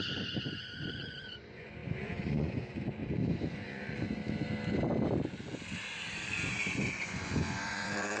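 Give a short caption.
Piaggio Zip 4T scooter's small four-stroke engine revving up and down over several edited takes.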